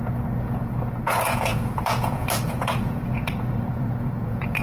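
Small clicks and scrapes of hands handling a silver bullion coin and its plastic capsule, in a cluster about a second in and twice more near the end, over a low steady hum.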